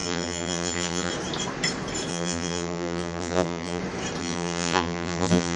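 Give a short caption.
Kitchen utensils and dishes being handled, with clinks and scraping and a few scattered sharp knocks.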